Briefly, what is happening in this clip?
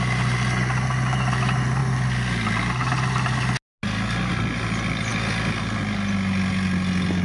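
Diesel engine of heavy earth-moving equipment running at a steady speed. After a brief dropout late on, the engine note wavers up and down as it works.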